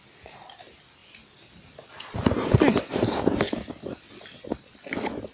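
A person chewing a soft sweet close to the microphone: irregular wet mouth clicks and chewing noises that start about halfway through and go on for a couple of seconds.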